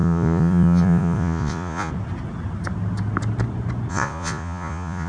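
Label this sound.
tennis ball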